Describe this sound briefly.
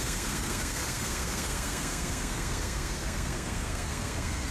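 Trümmelbach Falls pouring through a narrow rock gorge: a loud, steady rush of falling water.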